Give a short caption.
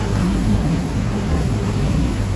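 River tour boat's engine running steadily under way: a low, even drone with a steady rushing noise of water and wind over it.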